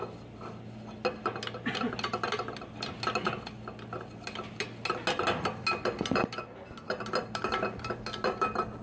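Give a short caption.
Metal spoon stirring and scraping sliced mushrooms as they are sautéed in a pan, clinking against the pan in irregular runs, over a steady low hum.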